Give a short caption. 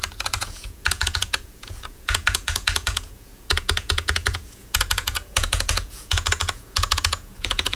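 Typing on an Anne Pro 2 60% mechanical keyboard with Gateron Brown tactile switches.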